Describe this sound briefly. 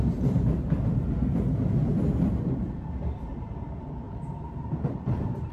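Steady rumble of an SMRT C151 metro train under way, heard from inside the car.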